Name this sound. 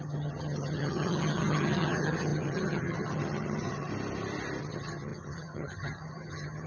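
motorbike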